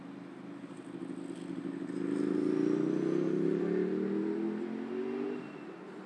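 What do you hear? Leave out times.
A motor vehicle's engine accelerating past, its pitch rising steadily as it grows louder.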